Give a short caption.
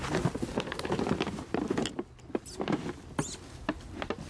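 Dry leaf litter and brittle stems crackling and rustling under feet and hands scrambling through scrub: an irregular run of sharp snaps and crackles.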